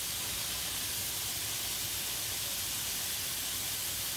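Diced onion, tomato, jalapeño and garlic sizzling steadily in hot oil in a stainless steel skillet, just added to the pan.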